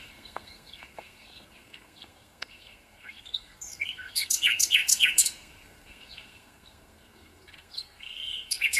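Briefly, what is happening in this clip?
Common nightingale singing.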